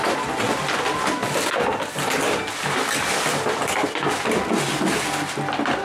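Rustling and crinkling of plastic shopping bags and gift wrap, with light knocks, as wrapped gift boxes are rummaged through and lifted off the floor.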